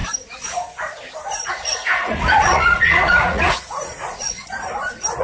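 Shelter dogs barking, several short barks overlapping, loudest around the middle.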